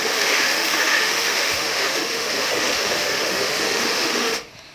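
A handheld electric hot-air blower runs over a bare wooden table-tennis blade with a steady rushing hiss, then is switched off suddenly about four and a half seconds in.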